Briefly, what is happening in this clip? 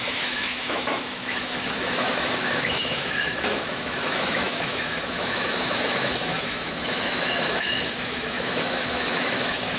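Bottle labelling machine and conveyor of a wine bottling line running: a steady hum under a constant hiss, with scattered clicks and knocks.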